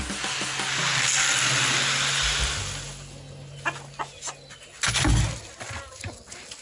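Chicken feed pouring out of a plastic bin into a plastic bucket, a hissing rush lasting about three seconds, with chickens clucking. A single loud thump comes about four and a half seconds in.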